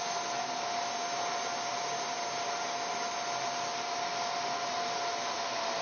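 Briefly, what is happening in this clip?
Miele S5781 canister vacuum cleaner running at full power with its hose choked off against a vacuum gauge: a steady motor whine over rushing air.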